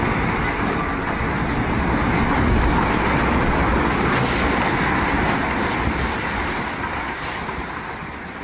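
Landslide of rock and earth crashing down a slope: a continuous rumble, strongest in the low end, that fades over the last few seconds as the collapse settles.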